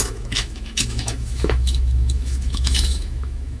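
Small plastic model-kit parts clicking and rattling against each other as they are handled and sorted, a few sharp clicks mostly in the first two seconds, over a faint low hum.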